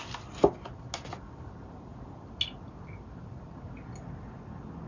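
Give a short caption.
Close kitchen food-prep handling sounds.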